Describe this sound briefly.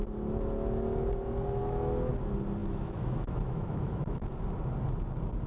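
BMW M2 Competition's twin-turbo straight-six heard from inside the cabin, its revs climbing steadily under acceleration.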